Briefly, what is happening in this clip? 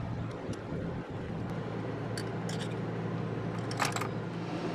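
Roadtec asphalt milling machine running: a steady low diesel drone over a broad rumble.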